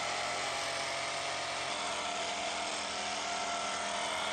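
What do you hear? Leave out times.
Small electric air pump running steadily, inflating a motorcycle tire that is cinched with a strap to force the tire bead to seat.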